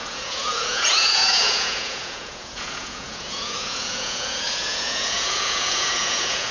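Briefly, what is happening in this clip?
2S brushless motor of an RC truck revving up again and again in place, its whine rising in pitch on each burst of throttle.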